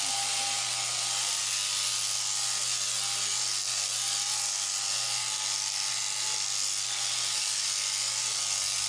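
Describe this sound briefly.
Sheep-shearing handpiece on a jointed overhead drive arm running steadily, its comb and cutter clipping through a sheep's wool: a constant, even mechanical hum.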